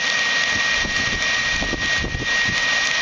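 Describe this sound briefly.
Hair dryer running at full blast, forcing air through a steel pipe into a charcoal forge: a steady rushing whoosh with a constant high whine, and scattered small crackles from the burning charcoal.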